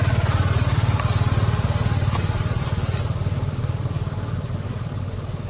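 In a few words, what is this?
vehicle engine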